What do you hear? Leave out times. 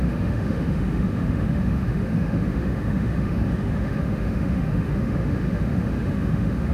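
Steady low rumble of an Airbus A380's engines and rushing air, heard inside the cabin at a window seat, with a faint steady hum above it.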